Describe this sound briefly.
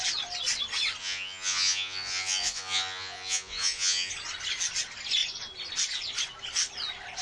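Many small birds chirping rapidly in a dense chorus.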